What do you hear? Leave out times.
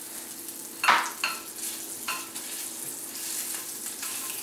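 Perch fillets sizzling steadily as they fry in a skillet, with a utensil scraping the pan a few times as they are stirred and turned.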